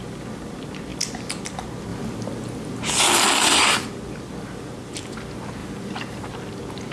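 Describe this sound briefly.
Close-up eating of instant black bean noodles.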